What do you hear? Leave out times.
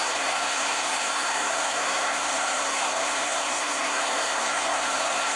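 Handheld craft heat tool blowing hot air to dry ink on paper: a steady rush of air over a constant motor hum.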